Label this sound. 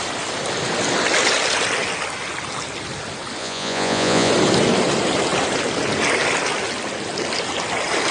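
ocean waves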